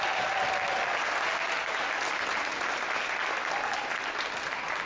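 Audience of students clapping after a name is called, with high cheering voices during the first second, then the applause slowly fading.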